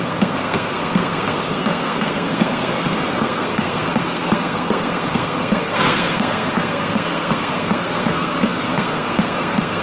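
Basketball bounced hand to hand in a V-dribble, one hand working the ball side to side in front of the body, giving an even run of thumps about two and a half bounces a second over a steady background hiss.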